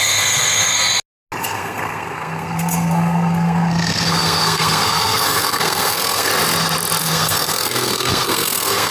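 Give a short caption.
Homemade motor-driven circular saw running with a steady high whine.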